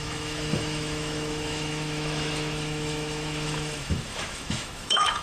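Hedge trimmer motor running in the background, a steady hum that cuts off about three and a half seconds in. Two short bursts of sharp clinks follow near the end.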